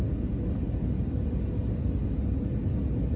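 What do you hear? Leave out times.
Airbus A320 airliner cabin noise heard from a window seat over the wing: a steady, even jet and airflow rumble with a faint steady hum running through it.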